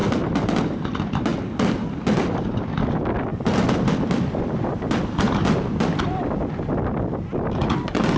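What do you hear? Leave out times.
Fireworks display.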